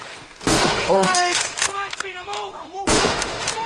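Two loud artillery shell explosions in a war drama's soundtrack, one under a second in and another about three seconds in, each sudden with a rumbling tail, with voices in between.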